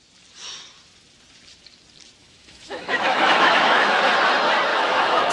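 Sitcom studio audience laughing, starting suddenly and loudly about two and a half seconds in after a quiet stretch, and holding as a dense wash of sound.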